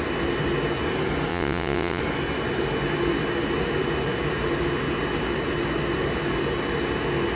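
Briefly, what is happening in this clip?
Steady fan noise with a low hum: the Alienware M15 R3 laptop's cooling fans running while it boots.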